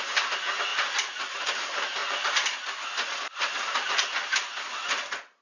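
Micro Scalextric slot cars running round a plastic track: small electric motors whirring with a rattling clatter of many quick clicks, with a brief break a little after halfway. It cuts off suddenly near the end as the cars crash.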